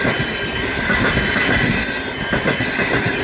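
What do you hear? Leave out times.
Train of passenger carriages passing close by at speed: steel wheels clattering over the rail joints in a steady, regular clickety-clack, with a faint steady whine from the running gear.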